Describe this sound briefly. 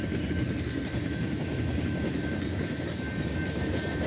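Empty steel coal hopper cars of a freight train rolling past close by: a loud, steady rumble of wheels on rail with a thin, steady high tone running through it.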